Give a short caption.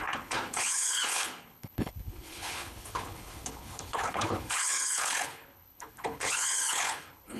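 Handheld drill driving screws into a wooden 2x4 frame.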